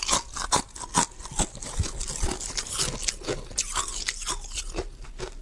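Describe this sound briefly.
Close-miked mouth crunching and chewing of powdery freezer frost (white ice), a dense run of crackly crunches from repeated bites, over a steady low hum.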